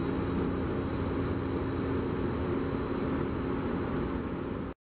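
Two Metrolink EMD F59PH-family diesel locomotives idling side by side: a steady diesel rumble with a constant hum and a faint high whine. It cuts off abruptly near the end.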